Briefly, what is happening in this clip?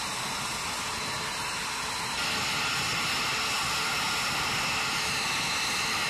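Twin Pratt & Whitney F119 turbofans of an F-22A Raptor running at taxi power: a steady jet roar under a high whine, with whistling tones that slowly slide down and back up as the aircraft moves.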